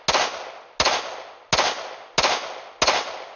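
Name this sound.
pistol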